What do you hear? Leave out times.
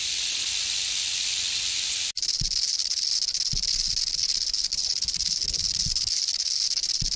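Rattlesnake rattling: a steady, dry, high buzz in three stretches.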